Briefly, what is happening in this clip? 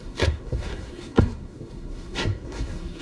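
Gloved hands patting and pressing a mound of mashed potato dough on a wooden cutting board.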